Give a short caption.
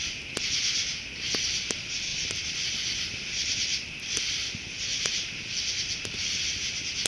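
Insect chorus.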